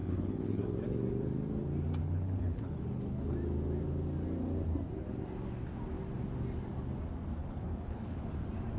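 Busy city street ambience: road traffic going by and passers-by talking, with a low steady hum through roughly the first half.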